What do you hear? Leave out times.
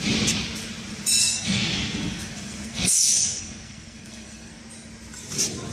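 Metallic clinks and knocks as a paper core and the chuck of a PC2000SA automatic core cutter are handled.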